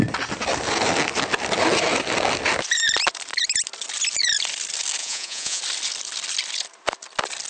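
Latex modelling balloon being stretched and twisted by hand, rubbing and creaking, with three short high squeaks about two and a half to four and a half seconds in.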